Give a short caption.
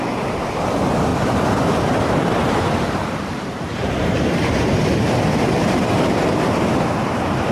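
Ocean surf.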